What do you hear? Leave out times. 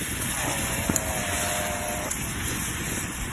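Tomato and pepper sauce sizzling in a frying pan over a wood campfire, with a few sharp crackles from the fire.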